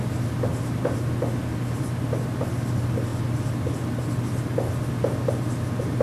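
Dry-erase marker writing on a whiteboard: a quick series of short squeaky strokes as words are written, over a steady low hum.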